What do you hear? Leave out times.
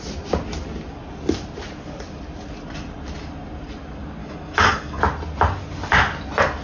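Kitchen knife slicing zucchini and pumpkin on a plastic cutting board.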